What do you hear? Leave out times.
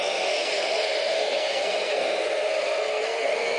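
Radio-controlled scale model Volvo L250G wheel loader running: a steady motor hum, with whines that rise and fall in pitch several times as the machine moves.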